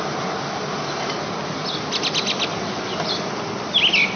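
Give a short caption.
Honeybees buzzing steadily, kind of loud, around a hive that has just been opened and smoked.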